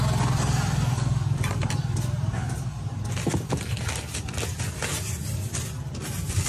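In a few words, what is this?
vehicle engine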